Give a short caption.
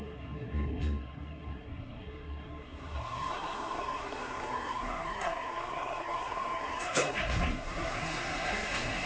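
Funicular car running up its rail track, a low uneven rumble with repeated heavy thumps and clacks of the car on the rails.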